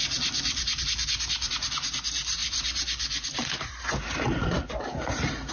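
Ink blending tool scrubbed over paper in quick, even strokes, several a second, inking the paper's edges and back. The scrubbing stops about three seconds in, followed by soft paper rustles and taps.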